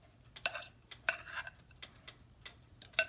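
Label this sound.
fork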